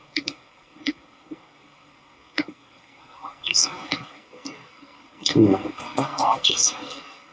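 A few faint, sharp clicks about a second or more apart, followed in the second half by faint, quiet talking.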